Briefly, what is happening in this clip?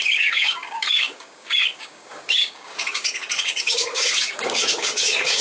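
A flock of budgerigars chattering and squawking without pause. Frequent short clicks and occasional wing flutters are mixed in.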